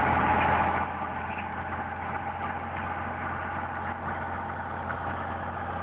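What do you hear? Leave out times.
Piston engine of a light single-engine airplane droning steadily in flight, heard from inside the cockpit.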